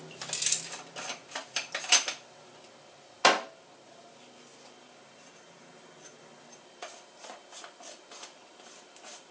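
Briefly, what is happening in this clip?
Kitchen tap running into a clear plastic filter cartridge over a stainless steel sink, rinsing the filter media.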